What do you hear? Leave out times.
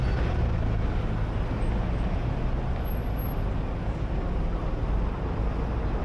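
Road traffic passing close by.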